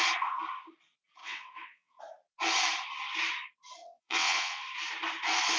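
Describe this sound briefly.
Ice being scooped from an ice bin into a glass.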